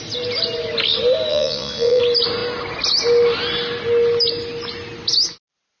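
Birds chirping and calling, with many short high sweeping chirps over a low steady whistled note repeated about once a second; it cuts off suddenly near the end.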